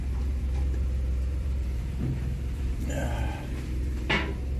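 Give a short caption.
2007 Dodge Nitro's V6 engine idling steadily, heard from inside the cabin.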